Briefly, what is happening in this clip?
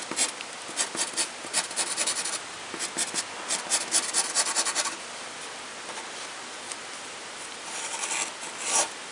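Fine-tip pen scratching across paper in quick hatching strokes.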